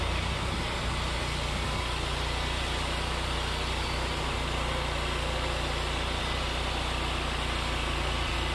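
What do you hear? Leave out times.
Wood-Mizer LT40 hydraulic sawmill's engine running steadily as the saw head travels along the track.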